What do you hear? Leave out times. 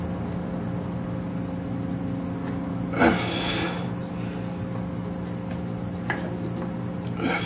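Light metallic clicks and rustling from hands working a piston ring compressor around a piston, compressing its rings to fit the cylinder bore.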